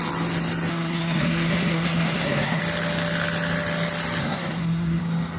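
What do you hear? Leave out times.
CNC wood-turning lathe running with a steady motor hum while its cutter shapes a spinning wooden blank.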